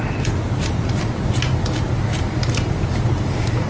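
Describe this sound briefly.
Small screwdriver backing screws out of a VFC V2 gas blowback airsoft magazine: faint, irregular clicks and ticks of the driver tip and turning screws, over a low steady hum.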